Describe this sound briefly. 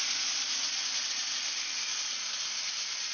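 Small wheeled robot's drive motors running as it drives forward the commanded 32 cm.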